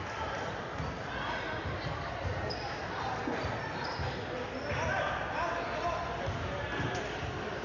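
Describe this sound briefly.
A basketball being dribbled on a hardwood gym floor, with repeated short bounces, sneaker squeaks and players' and spectators' voices echoing in a large gym.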